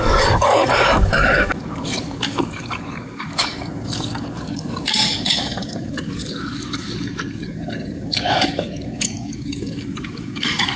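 Close-miked chewing of spicy instant noodles, with wet mouth smacks and clicks. Louder for the first two seconds, then softer chewing with scattered sharp clicks and a few louder smacks around the middle and near the end.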